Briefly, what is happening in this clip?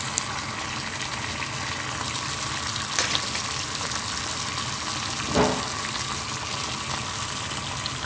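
Water boiling in a saucepan on the stovetop.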